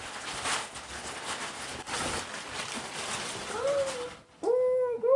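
Crumpled brown kraft packing paper rustling and crackling as it is pulled out of a cardboard box and handled. Near the end a loud, drawn-out, high-pitched vocal sound starts, wavering in pitch.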